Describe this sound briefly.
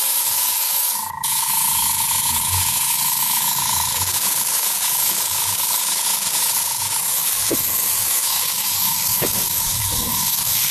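Airbrush spraying acrylic paint: a steady hiss of air and paint.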